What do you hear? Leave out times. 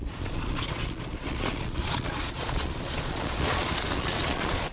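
Wood campfire crackling with scattered small pops over a low wind rumble.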